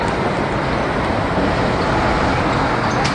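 Steady roar of road traffic, with one sharp knock about three seconds in.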